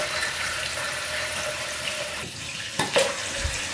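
Bathroom mixer tap running a thin stream into a ceramic washbasin, a steady rush of water, with a single knock about three seconds in.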